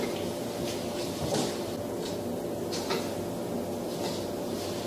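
Steady low hum with a few light clicks or taps, the clearest about one and a half seconds in.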